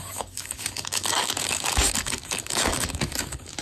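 A trading card pack's wrapper being torn open and crinkled in the hands, a dense run of crackles with a dull knock about halfway through.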